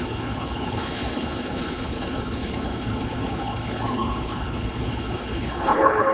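Osaka Metro Tanimachi Line train running into an underground station, a steady rumble of wheels and motors echoing off the platform. About five and a half seconds in, a louder held tone sounds for over a second.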